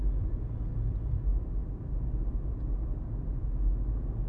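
Steady low rumble of engine and tyre noise inside a car's cabin while driving along at about 30 mph.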